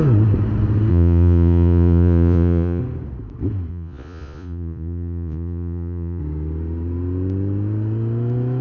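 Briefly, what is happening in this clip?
Kawasaki ZZR1400 motorcycle's inline-four engine cruising steadily.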